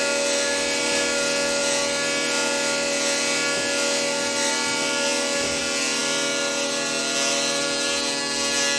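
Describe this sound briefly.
Hurdy-gurdy played as a noisy drone: the wheel grinds against the strings, holding several steady tones under a rasping, scraping hiss.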